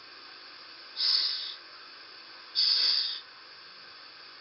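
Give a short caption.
A woman's voice saying the English consonant /ʃ/.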